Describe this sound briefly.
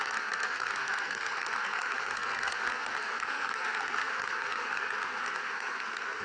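A large audience applauding steadily.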